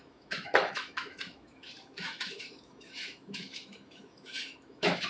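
Wooden spatulas scraping and tapping on a griddle as paratha roti (buss-up-shut) is scrunched and broken up: a string of short, irregular scrapes and clicks, the loudest a little after four and a half seconds in.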